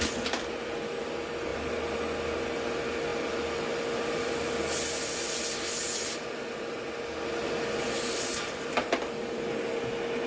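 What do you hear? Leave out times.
Vevor 5 HP wet/dry shop vac starting up and running with a steady whine, its nozzle held down to suck up a bolt, a washer and a nut.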